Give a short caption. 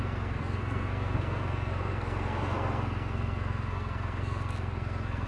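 BMW GS motorcycle's boxer-twin engine running at low road speed, a steady low rumble under wind and road noise.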